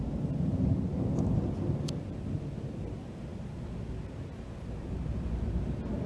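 Thunder rumbling low over steady rain. The rumble eases off around the middle and builds again near the end.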